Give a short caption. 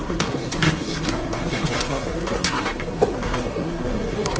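Pizza-shop kitchen noise: a steady low rumble with frequent clicks and clatter as pizzas are worked at the oven and cut in their boxes.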